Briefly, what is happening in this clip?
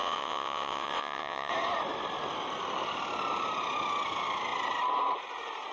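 Brushless electric motor of a ZD Racing Pirates 2 RC truck whining, its pitch rising and falling again and again with the throttle, over a steady rushing noise.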